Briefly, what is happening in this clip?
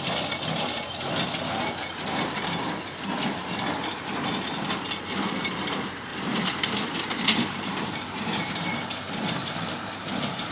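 John Deere 342 small square baler at work behind a T-40 tractor: the baler's plunger and knotter mechanism clatter in a fast, steady rhythm over the steady hum of the tractor's diesel engine as hay is packed into bales.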